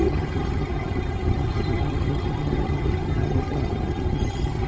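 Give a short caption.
Steady road and engine rumble of a car driving in city traffic, with car horns tooting.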